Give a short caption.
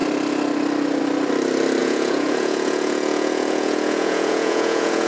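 Snowmobile engine running at speed, its pitch rising and falling as the throttle changes.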